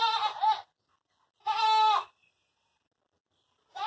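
A domestic cat yowling while it holds a snake it has caught, the drawn-out call cats make when guarding prey. Three long calls, each just under a second and steady in pitch, the last starting near the end.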